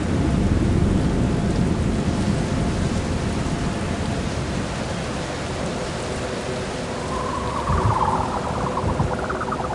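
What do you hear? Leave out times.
Designed ambient soundscape of deep thunder-like rumbles and rain-like hiss, swelling and ebbing in slow waves.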